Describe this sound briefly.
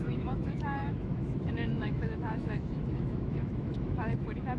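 Jet airliner cabin noise in cruise flight: a loud, steady low rumble with no breaks, with snatches of quiet talking heard over it.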